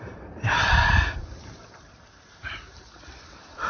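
A man's heavy, breathy exhale about a second in, winded from a steep uphill climb, then a sharp loud thump just before the end.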